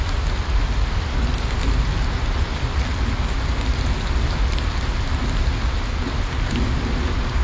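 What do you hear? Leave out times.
Heavy rain falling steadily on tree leaves: an even hiss with scattered sharp drip ticks and a constant low rumble underneath.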